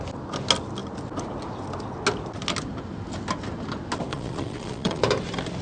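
Small, irregular clicks and rattles of plastic wiring connector plugs being pried and pulled off an air-conditioning outdoor unit's control board with pliers, over a steady low hum.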